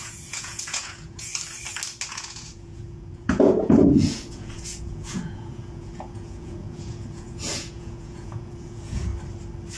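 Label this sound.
spray paint can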